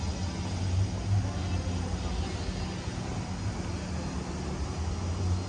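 Low, steady engine drone of a vehicle running close by, over general city street noise.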